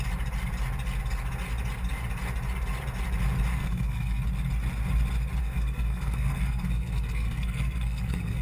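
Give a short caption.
Maule M4 floatplane's piston engine and propeller running steadily as the plane taxis on the water, with water rushing off the floats.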